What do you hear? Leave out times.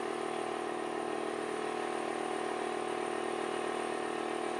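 Central Pneumatic oil-lubricated upright air compressor running steadily, its electric motor and piston pump filling the tank with an even, loud hum.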